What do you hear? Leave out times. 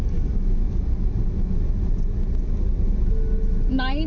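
Car driving slowly along an unpaved dirt road: a steady low rumble of engine and tyres that holds an even level throughout.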